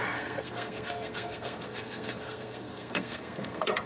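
Metal scraping and rubbing as threads on an engine fitting are cleaned, with a short scrape at the start. Near the end come a few sharp metallic clicks as a wrench goes onto the part.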